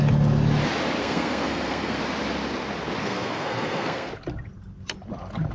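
A low steady hum stops about half a second in, giving way to a steady rush of sea water and wind around the boat that cuts off sharply about four seconds in. A few small clicks and knocks follow.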